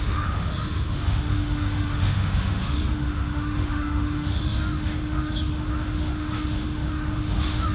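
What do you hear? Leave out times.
Birds calling over and over in the background, over a steady low hum and rumble. A few sharp clicks come from a cat licking food from a small plastic bowl.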